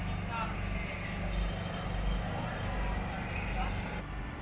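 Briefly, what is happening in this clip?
Outdoor street-market background: a steady low rumble with faint voices of people around.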